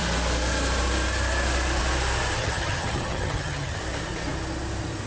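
A motor scooter passing on the street. Its engine hum grows louder for about two seconds, then fades away.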